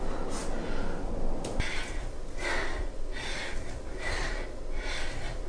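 A woman breathing hard in quick, rhythmic huffs from exertion during a home workout, the huffs starting about two seconds in and coming roughly one and a half times a second.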